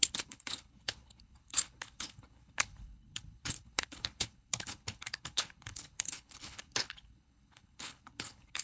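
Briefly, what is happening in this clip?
LEGO plastic bricks and plates clicking and clattering as they are taken apart by hand and sorted through a loose pile of pieces: irregular sharp clicks throughout.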